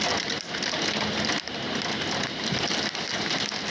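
Heavy rain pounding on an outside windowsill: a dense, steady patter of many sharp drop impacts.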